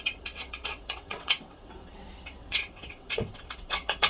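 Irregular light metallic clinks and taps of tools and hardware as the base of an aluminum compression post is fitted into place, with a quick, louder cluster near the end.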